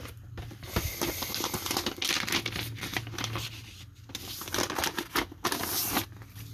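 Paper inner sleeve of a vinyl LP rustling and crinkling as it is slid out of a cardboard jacket and handled, in a run of irregular scraping slides. The loudest rustles come about two seconds in and again near the end.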